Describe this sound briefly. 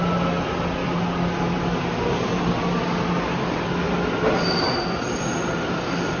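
New York City subway trains moving through an underground station: a steady, loud rumble of wheels on rail under a low hum.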